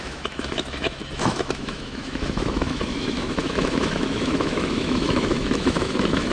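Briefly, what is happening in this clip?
Mountain bike riding over a rough track: steady rumble and rattle of tyres and bike.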